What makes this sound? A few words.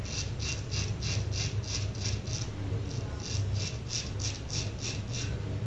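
safety razor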